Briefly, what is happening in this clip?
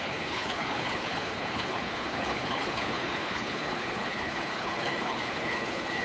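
Rainy city street with San Francisco cable cars rolling past close by.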